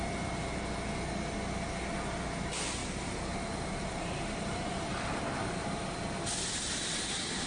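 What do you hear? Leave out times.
A MARTA rapid-transit train standing at an underground platform, its on-board equipment giving a steady hum with several high, steady whines.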